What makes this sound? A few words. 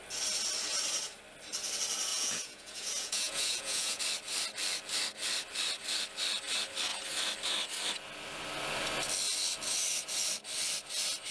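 wood lathe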